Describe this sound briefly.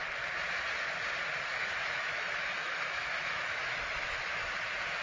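A ring of firework fountains spraying sparks around a lancework heart set piece, making a steady hiss.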